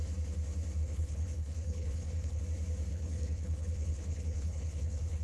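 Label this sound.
truck exhaust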